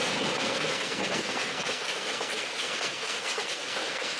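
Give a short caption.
Railroad passenger car rolling along the track: a steady wheel-and-rail rumble with frequent irregular clacks.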